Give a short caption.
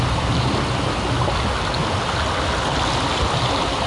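Sea surf washing against the rocks below a cliff: a steady rushing wash of water that swells and eases slowly, with occasional low rumbles.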